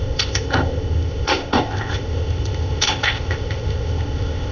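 Torque wrench tightening the breather banjo bolts on a Harley-Davidson Milwaukee-Eight engine: a few sharp clicks, the loudest in two pairs about a quarter second apart, near one and a half seconds and again near three seconds.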